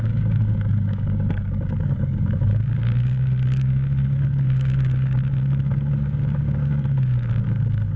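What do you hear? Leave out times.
ATV engine running while riding a dirt trail.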